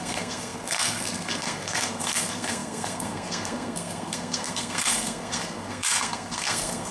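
Plastic Rubik's Cube being twisted layer by layer, giving irregular clacks and scrapes of the turning faces, the loudest about five and a half seconds in.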